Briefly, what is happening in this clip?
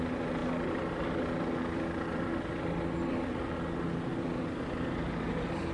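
Police helicopter's steady drone, an even hum that holds through, with a little street noise beneath it.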